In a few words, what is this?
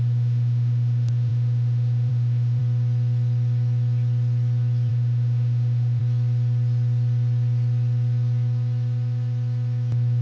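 electrical hum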